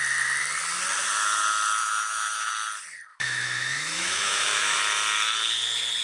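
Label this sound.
electric motor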